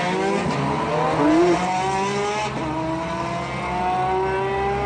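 Ferrari 430 Scuderia's V8 engine accelerating hard, its pitch climbing through the revs, dropping at an upshift about two and a half seconds in, then climbing again in the next gear.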